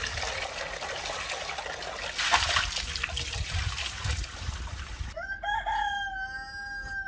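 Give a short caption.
Water running from a hose and splashing into an enamel bowl and onto a stone trough as the bowl is rinsed.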